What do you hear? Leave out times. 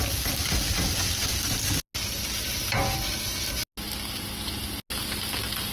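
Eggs frying in oil in a nonstick pan with a steady sizzle, while a spatula breaks them up and stirs them, making many quick taps and scrapes against the pan. The sizzle cuts out briefly a few times.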